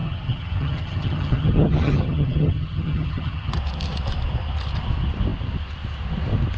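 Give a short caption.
Steel brick trowel working mortar and bricks as a course is laid: irregular sharp clicks and scrapes of steel on brick and mortar as mortar is cut off and bricks are tapped down. A steady low rumble runs underneath.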